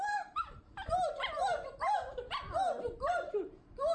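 Lhasa Apso barking: a quick run of about eight short, high-pitched barks, about two a second, each rising and falling in pitch.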